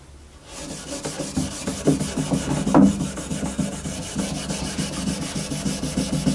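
A cloth rubbing linseed oil into a cello fingerboard in quick back-and-forth strokes, starting about a second in. There is a single sharp knock about three seconds in.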